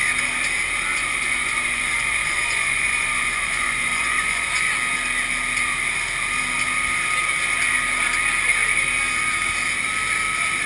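Amphibious truck moving through river water: a steady engine drone with water rushing and splashing along the hull.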